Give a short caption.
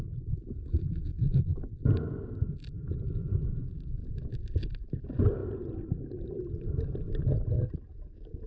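Underwater camera audio: muffled rushing water and gurgling, with a few scattered knocks and clicks from handling a speared grouper.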